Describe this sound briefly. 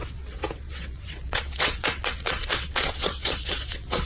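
Marmot chewing crunchy food held in its paws.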